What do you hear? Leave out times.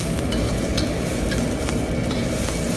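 Chopped onions sizzling in oil in a steel wok, stirred with a metal spatula that scrapes and clicks against the pan, over a steady drone from the gas wok burner and kitchen.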